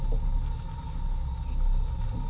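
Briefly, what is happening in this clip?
Wind buffeting the microphone of a camera mounted on a small boat's canopy frame, a steady, uneven low rumble.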